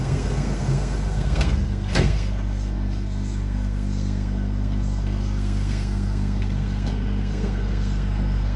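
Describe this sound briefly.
Rome Metro line B train at a station.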